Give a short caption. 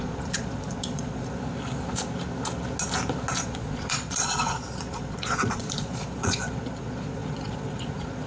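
A metal spoon clinking and scraping against ceramic bowls, with chewing, while eating stew: scattered sharp clicks and a few short noisy bursts.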